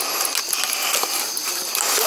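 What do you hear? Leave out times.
Landing net being picked up and handled on a small fishing boat: the net's metal frame and mesh rattle and knock against the gear on the deck in a series of sharp clicks and clatters.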